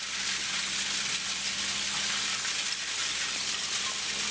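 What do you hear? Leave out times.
Heavy machinery at a scrap metal shredder plant, a dense grinding clatter.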